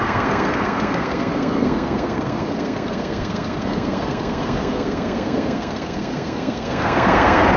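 Steady road traffic noise from passing cars, growing much louder about six and a half seconds in as cars pass close by.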